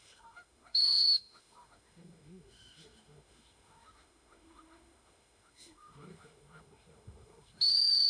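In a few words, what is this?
dog whistle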